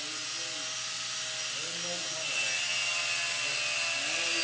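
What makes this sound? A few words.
angle grinder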